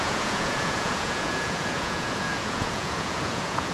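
Steady rushing of a nearby stream, an even unbroken hiss of flowing water. A faint thin high tone is held for a couple of seconds about half a second in.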